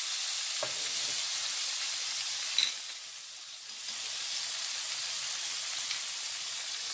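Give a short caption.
Pounded paste of bird's-eye chillies, belacan, onion and garlic sizzling loudly as it hits hot oil in a wok, being sautéed as the spice base for fried rice.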